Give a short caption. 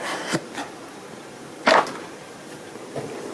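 Cardboard phone packaging handled up close: light rustles and one louder short scrape of card as the paper sleeve comes off the box.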